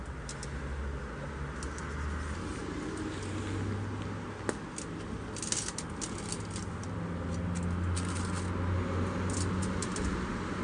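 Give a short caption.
Plastic icing bag crinkling and clicking as it is squeezed and handled, with small crackles from the foil underneath, over a low steady rumble.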